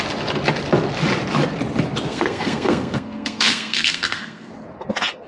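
Plastic packaging crinkling and a cardboard box being handled while packing, with scrapes and light knocks, and a louder burst of rustling about three and a half seconds in.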